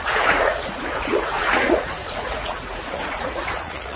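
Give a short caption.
Running river water.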